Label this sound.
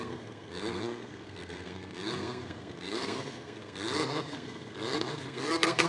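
car engine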